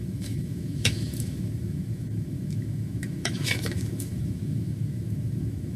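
Light clicks and taps of tarot cards being handled, set down and picked up: one click about a second in and a short cluster a little past halfway, over a steady low room hum.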